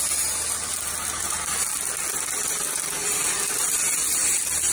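Electric arc welding on the steel grid of an excavator screen bucket: the arc's steady sizzling hiss, with a steady low hum underneath.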